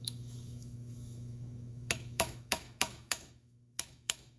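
Mallet tapping a steel drift tool, driving a new protective sleeve into a shift-detent bore in the aluminium casing of a ZF S5D 320Z five-speed gearbox. Sharp knocks about three a second start a couple of seconds in: five, a short pause, then three more.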